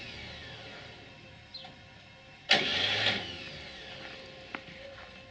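Belarus 820 tractor's electric starter cranking the cold diesel in one short burst about two and a half seconds in, then spinning down with a falling whine. The engine does not fire. A falling whine from the previous crank is fading at the start.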